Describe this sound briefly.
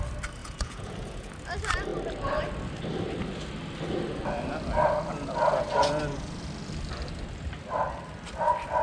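A homemade tandem bicycle, built from two old bicycles, ridden along a concrete lane: faint rolling with occasional clicks, under short scattered bursts of distant voices.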